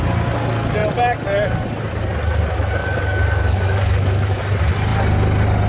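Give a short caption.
Axis 700 UTV engine running hard under heavy load in low range, pulling a trailer of about 1,200 pounds of oak logs up a steep hill. The engine note is steady, with a few brief dips and surges in level as the load and throttle change.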